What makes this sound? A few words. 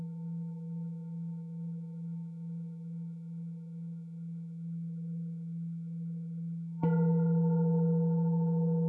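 bell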